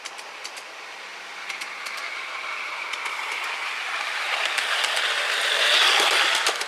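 A garden-railway model of Union Pacific Alco locomotive 1195 approaching along the track and passing close by. Its wheels click over the rail joints and there is a faint whine. The sound grows steadily louder, peaks as it passes about six seconds in, then cuts off suddenly.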